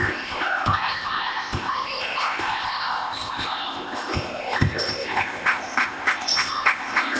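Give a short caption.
A basketball bouncing on a hardwood gym floor during play, with spectators talking and calling out in a large echoing gym.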